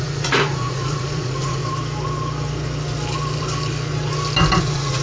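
Tap water running steadily into an aluminium pressure-cooker pot onto freshly boiled potatoes, cooling them for peeling. A short knock about half a second in and a louder clunk about four and a half seconds in.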